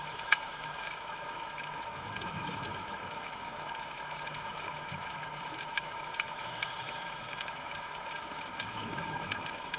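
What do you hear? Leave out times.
Underwater sound of a scuba diver breathing through a regulator.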